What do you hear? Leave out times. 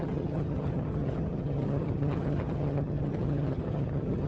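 Steady wind rumble on the microphone of a camera riding on a moving vehicle, mixed with road and engine noise from the vehicle driving along.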